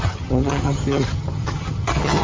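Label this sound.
plastic bag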